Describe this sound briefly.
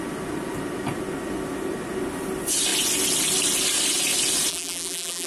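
Oil in a wok hissing as it heats.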